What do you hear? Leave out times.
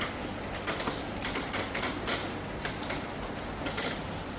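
Rain falling, with single drops striking as sharp, irregular ticks over a steady hiss.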